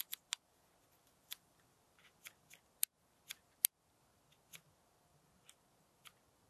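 Sharp little clicks from a camera being adjusted, some in quick runs near the start and single ones spaced out after, the two strongest about two and a half and three and a half seconds in: the aperture being stepped toward a smaller opening.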